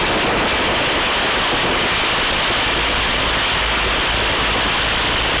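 Hovering search-and-rescue helicopter, its rotor and engine noise a loud, steady hiss-like rush picked up by the crew intercom microphone, with a low rumble growing stronger about two and a half seconds in.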